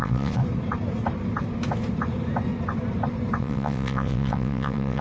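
Fire in an overturned coal truck's wreck crackling, with irregular sharp pops about two a second, the loudest about half a second in, over a steady low rumble.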